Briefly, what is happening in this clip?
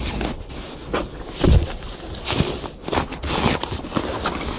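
Nylon sleeping bags and their stuff sacks being handled: continuous rustling and crinkling of fabric with scattered knocks.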